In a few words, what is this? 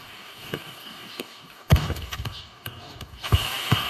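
football kick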